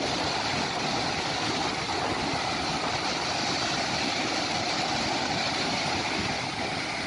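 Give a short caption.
Heavy ocean surf breaking and foaming white water rushing in, a continuous, loud rushing noise.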